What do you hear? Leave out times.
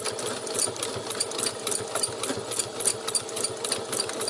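Domestic sewing machine doing free-motion embroidery: a steady motor hum under a fast, even run of needle strokes.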